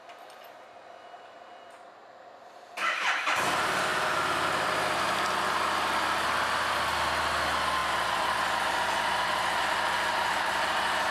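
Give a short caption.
Harley-Davidson Street 500's liquid-cooled 494 cc V-twin: two clicks at the controls.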